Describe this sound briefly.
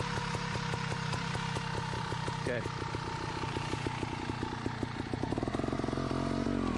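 Dirt bike engine revving up and down again and again as the rear tyre, packed with mud, spins for grip on a slick slope.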